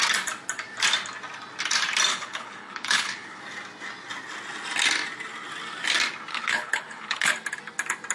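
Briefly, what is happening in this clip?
Marbles running through a marble run: an irregular string of sharp clicks and clacks as they hit the track and each other.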